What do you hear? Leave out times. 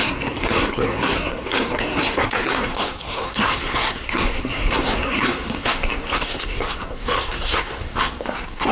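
Chewing and biting of crisp, freshly made napa cabbage kimchi with Spam and rice: a steady run of short crunches and chewing sounds.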